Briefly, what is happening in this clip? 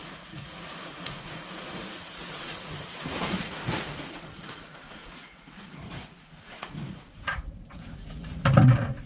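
Dry corn-stalk bedding rustling and crackling as it is pulled apart and moved by hand.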